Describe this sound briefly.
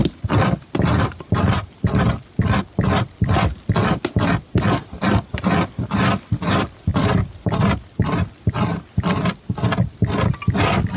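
A hand tool scraping meat and fat off a salmon skin on a plywood board, in short repeated strokes.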